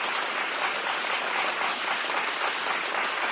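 Studio audience applauding steadily, on an old 1940s radio broadcast recording with a narrow, dull top end.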